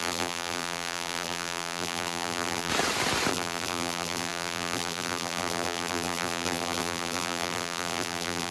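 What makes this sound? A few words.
rain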